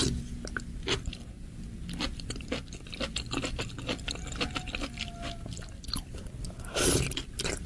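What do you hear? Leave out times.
Close-miked chewing of soft mushrooms in a thick spicy broth, with wet mouth clicks and smacks and a spoon scraping in the bowl.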